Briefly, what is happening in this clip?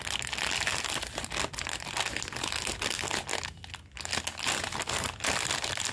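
Crinkly plastic snack packets and sweet wrappers rustling and crackling as they are handled, with some tearing of wrapper.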